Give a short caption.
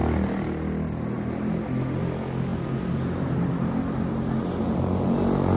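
A pack of Senior Animal class race cars with small single-cylinder engines running at racing speed.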